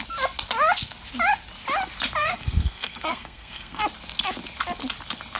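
Litter of 18-day-old Rottweiler puppies nursing, giving many short, high squeaks and whimpers among sharp little clicks of suckling, with one low thump just before three seconds in.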